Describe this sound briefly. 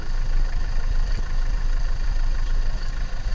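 Vehicle engine idling steadily.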